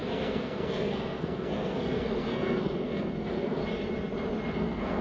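Departing EasyJet Airbus A320-family jet airliner climbing out under takeoff power, its engines making a loud, steady rattling noise.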